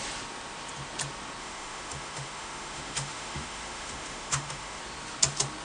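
Laptop keyboard keys pressed one at a time in slow, uneven typing: about a dozen quiet, separate clicks.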